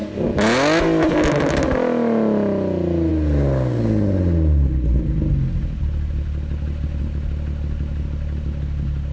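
Infiniti G35's 3.5-litre V6, with test pipes in place of the catalytic converters on the stock exhaust, blipped hard a few times near the start with a raspy exhaust note. The revs then fall slowly back over about four seconds and it settles to a steady idle.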